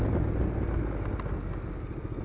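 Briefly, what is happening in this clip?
Honda NC700's 670 cc parallel-twin engine running as the motorcycle rides a gravel track.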